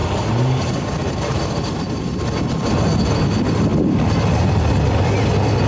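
Tatra 815 6x6 truck's diesel engine running loud and steady under heavy load as the truck crawls up a steep dirt slope, getting a little louder about two and a half seconds in.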